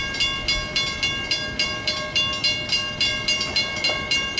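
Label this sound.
crossing bell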